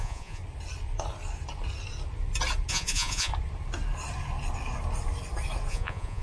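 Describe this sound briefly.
A spoon stirring soup in a stainless steel pot, with a few light clicks and scrapes against the pot, over a faint low hum.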